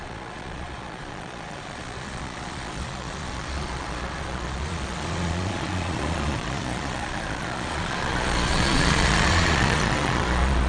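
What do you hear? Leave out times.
Road traffic.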